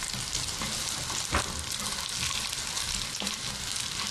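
Breaded chicken nuggets sizzling in shallow oil in a frying pan, a steady hiss full of small pops. A wooden spatula scrapes and knocks against the pan as they are turned, with one sharper knock about one and a half seconds in.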